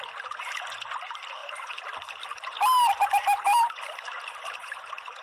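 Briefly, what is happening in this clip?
Zebra dove (perkutut, Bangkok type) cooing over a steady trickle of water.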